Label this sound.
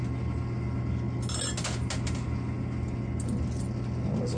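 coins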